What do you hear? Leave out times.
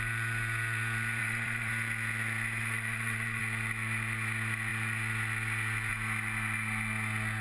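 Kyosho Stratus 2000 model airplane's motor and propeller running steadily at high power, heard close up from the nose.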